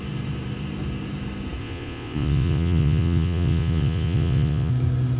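Qidi X-Max 3 CoreXY 3D printer running its auto bed leveling routine: a steady machine hum of motors and fans. About two and a half seconds in it changes to a louder, lower steady hum.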